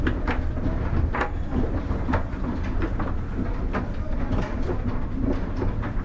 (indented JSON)
{
  "title": "Old Wooden Escalator - Macys New York, USA",
  "date": "2019-07-03 10:47:00",
  "description": "Old wooden escalator. Recorded with a Sound Devices Mix Pre and 2 Beyer Lavaliers.",
  "latitude": "40.75",
  "longitude": "-73.99",
  "altitude": "17",
  "timezone": "America/New_York"
}